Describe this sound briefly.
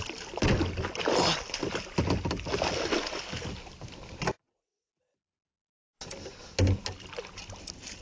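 A hooked largemouth bass being fought and netted beside a plastic kayak: irregular water splashing and handling knocks against the hull, with two harder knocks.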